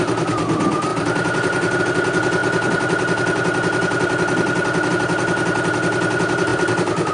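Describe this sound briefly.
CNY E900 portable embroidery machine stitching a design at speed: a steady motor whine over the rapid clatter of the needle. The whine drops in pitch and picks up again a few times as the machine briefly slows.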